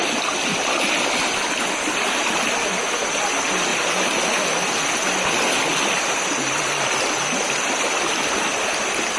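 Shallow, fast rocky river rushing steadily, with water breaking around the legs of the people wading in it.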